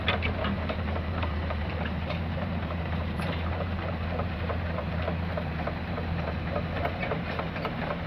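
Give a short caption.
Komatsu crawler excavator's diesel engine running with a steady low hum while the machine travels, under a busy rattle of many small clicks and clanks.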